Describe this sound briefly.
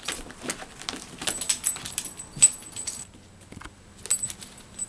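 Metal ring and tag on a kitten's collar jingling and clinking in quick, irregular bursts as it plays, mixed with light scratching and tapping against a cardboard scratcher.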